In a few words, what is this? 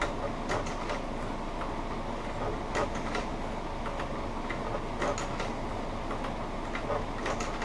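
sewing machine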